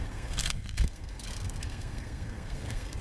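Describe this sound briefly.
Bicycle riding along city streets, heard from the bike: a steady rolling hiss with low rumble and occasional knocks and rattles over bumps.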